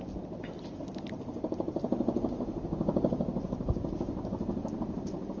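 An engine running with a fast, even pulsing, growing louder about one and a half seconds in.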